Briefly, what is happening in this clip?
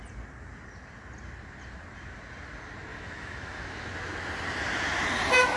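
Cars passing on a quiet street over a steady traffic hum.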